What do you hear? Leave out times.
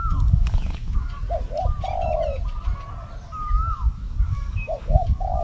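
Spotted doves cooing.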